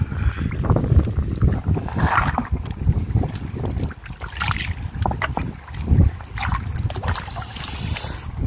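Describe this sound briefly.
Shallow river water splashing and sloshing in irregular bursts as a stone is dipped and rinsed by hand, over a steady low rumble of wind on the microphone.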